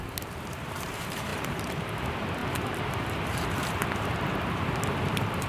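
Open wood campfire burning: a steady rush with scattered sharp crackles and pops from the burning branches.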